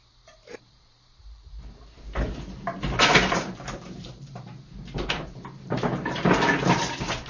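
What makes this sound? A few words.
marbles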